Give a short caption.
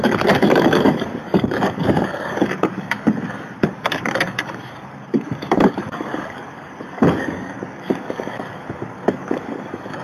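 Handling noise in a plastic kayak: irregular knocks, clicks and rustling as a freshly caught bass is dealt with and laid in the footwell.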